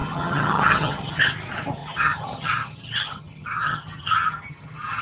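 Baby macaque crying: a run of short, repeated distress cries about half a second apart.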